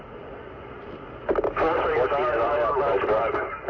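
Steady radio hiss on the mission-control communications loop. About one and a half seconds in, a voice comes over the loop, sounding thin and telephone-like, and talks until near the end.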